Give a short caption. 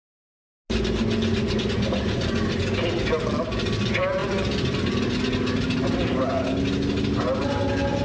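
A 1970 Chevelle's 496 cubic-inch big-block Chevy V8, with flat-tappet cam and full exhaust, running loud, its revs rising and falling as it drives.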